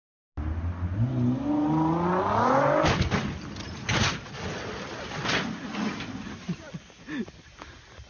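Nissan Skyline GT-R engine revving hard, rising in pitch for about two seconds, then a crash: several loud impacts over about two and a half seconds as the car hits something, followed by quieter scattered sounds.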